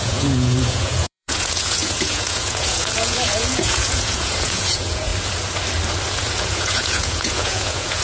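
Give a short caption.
Onions frying in hot oil in a wok: a steady sizzle with the scrape and clink of a metal spatula stirring.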